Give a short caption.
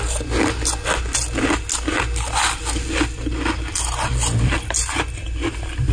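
Crisp crunching of frost built up in a freezer by a humidifier, dug out with a metal spoon and chewed.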